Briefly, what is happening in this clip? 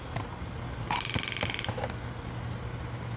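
A toucan's bill working at a cardboard box and cable.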